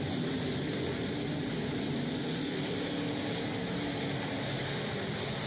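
Dirt-track race car engines running loud and steady, several engines at once as the cars circle the track.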